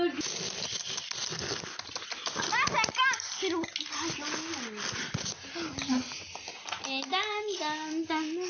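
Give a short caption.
Children's voices talking indistinctly and making play noises, over rustling and clicking from plastic toy figures being handled.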